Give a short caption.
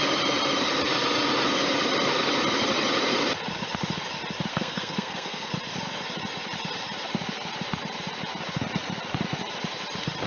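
A few soft clicks.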